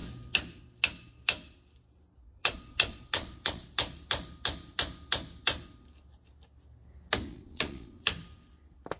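Hammer blows on a Ford Bronco's front brake caliper, knocking it loose from its mount. Four strikes, a short pause, a quick run of about ten strikes at roughly three a second, then a few more spaced-out strikes near the end.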